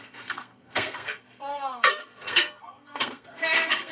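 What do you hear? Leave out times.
Pots, pans and utensils clattering and clinking while dishes are washed by hand in a kitchen sink.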